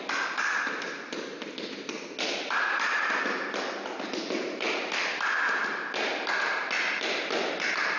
sequenza di bodypercussion javier romero presso il cinquecentesco odeo cornaro